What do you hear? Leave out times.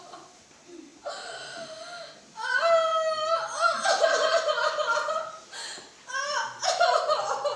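A woman crying theatrically, in high-pitched, wavering sobs and wails that come in repeated bursts with short breaths between them.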